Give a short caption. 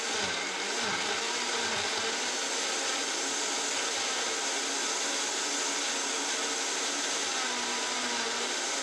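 Countertop blender with a glass jar running continuously, blending fruit and kefir into a smoothie, its motor pitch wavering slightly as the load shifts.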